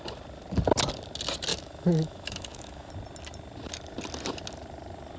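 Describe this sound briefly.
Handling noise while a small fish is swung aboard a wooden fishing boat: scattered light clicks and rustles.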